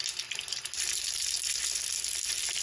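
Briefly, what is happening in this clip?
Hot oil sizzling and crackling as rice-paper-wrapped pork pieces (guobaorou) shallow-fry in a small square pan.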